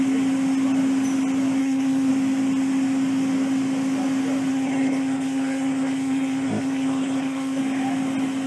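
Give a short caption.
Makino A77 CNC horizontal machining center running: a steady mechanical hum with one strong constant tone over an even whir.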